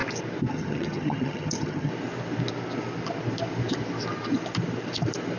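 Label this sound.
card holders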